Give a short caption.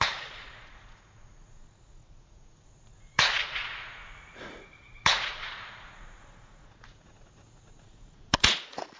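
Ruger 10/22 Tactical semi-automatic rifle firing .22 Long Rifle rounds.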